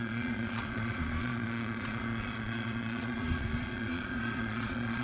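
Steady mechanical hum of a rotisserie smoker's turning racks and drive, with faint high chirps repeating about twice a second and a few soft low knocks about three and a half seconds in.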